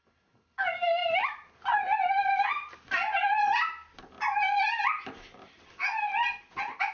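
A series of about six loud, high, whining cries, each drawn out for under a second and roughly a second apart.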